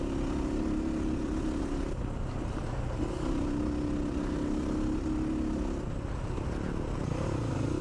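Motorcycle engine pulling along a rough off-road track. Its note holds steady, drops away briefly a few times as the throttle is eased, and wavers and climbs near the end.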